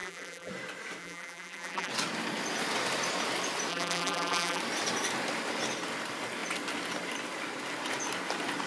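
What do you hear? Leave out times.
Model railway wagons rolling past close by, wheels clicking and rattling over the track.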